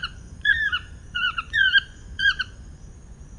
Soundscapes > Nature
Toucans calling
Two toucans are calling in La Fortuna, Costa Rica. Recorded with an Olympus LS-14.
bird, birds, birdsong, caribbean, field-recording, singing, toucan, toucans